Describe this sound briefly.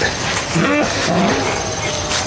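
Wild boar giving a few short, fairly faint grunts, the low hum-like calls it makes when it "talks" with its keeper.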